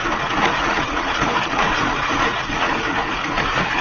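Pietro hand coffee grinder, set coarse, crushing a dose of coffee beans as its crank is turned: a steady gritty grinding with a fast crackle, breaking off briefly near the end.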